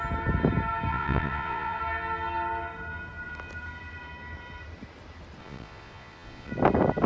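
Approaching diesel freight locomotive's air horn sounding a long chord, which fades out about two and a half seconds in, then blows again near the end amid louder noisy bursts.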